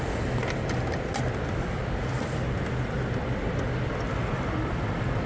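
Steady vehicle rumble, with a sharp click about a second in.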